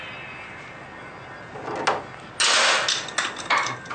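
Plastic casing of a wall-mounted split air conditioner being handled: a sharp click about two seconds in, a short scraping rattle, then two more clicks.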